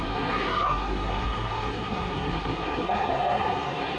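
Kitten mewing twice: a short, higher mew about half a second in and a lower one about three seconds in, over a steady faint hiss.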